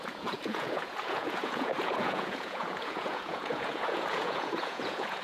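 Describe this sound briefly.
Several Rottweilers wading and splashing through a shallow river, with uneven splashes over the steady rush of the flowing water.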